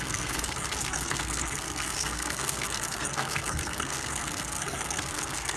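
Thick coconut-milk curry simmering in a stainless steel pan, a faint, steady bubbling with small pops.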